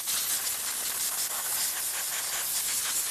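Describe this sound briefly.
Compressed-air blow gun blasting dust and debris off a chainsaw: three long hissing blasts.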